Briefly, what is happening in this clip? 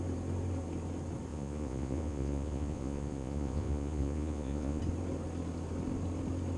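Boat's outboard motor idling, a steady low hum.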